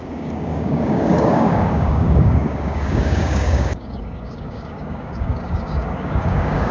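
Wind buffeting the microphone, a rushing noise that swells about half a second in and drops off suddenly about three and a half seconds in.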